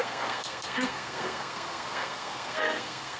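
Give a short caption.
Car radio giving only static: a steady hiss with scattered crackles and brief broken fragments, no station coming in because there is no signal. Under it, the steady drone of the car running, heard inside the cabin.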